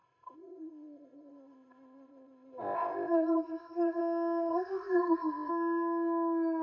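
Alaskan Noble Companion Dog howling on command: a softer held note begins about half a second in, then a loud, full howl comes in about two and a half seconds in and is held on one steady pitch.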